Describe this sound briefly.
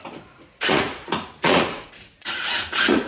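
Building work: an irregular run of short knocks and scrapes from tools and materials.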